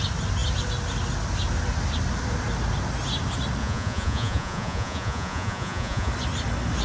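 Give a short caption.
Garden ambience.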